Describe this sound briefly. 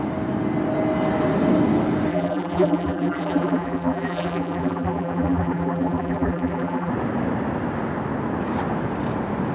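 Airbus A320neo jet airliner landing: a steady engine rush that swells as the aircraft comes in low, and swells again just after touchdown.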